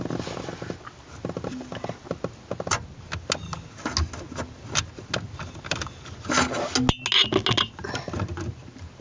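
Scattered plastic clicks, knocks and rustling as a Saturn S-series chime module and its wiring harness are worked loose from the mounting by hand. The sounds are busiest about six to seven and a half seconds in.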